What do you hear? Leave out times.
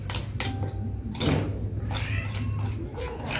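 A stone pestle (ulekan) grinding chilies in a stone mortar (cobek).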